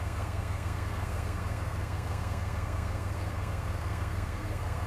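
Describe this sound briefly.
Diesel truck engine idling steadily, a low, even rumble heard from inside the cab.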